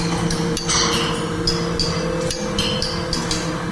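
Motion-triggered kinetic sound sculpture built around finned metal discs, giving a string of irregular light metallic ticks and pings that each ring briefly, like raindrops. A steady low hum runs underneath.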